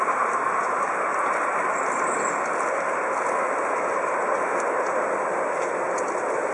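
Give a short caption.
Steady, even outdoor city ambience, a constant rush of distant traffic.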